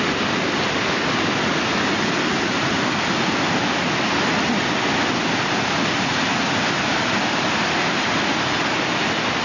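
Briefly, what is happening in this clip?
Fast-flowing rocky mountain stream rushing steadily over stones, a continuous white-water rush.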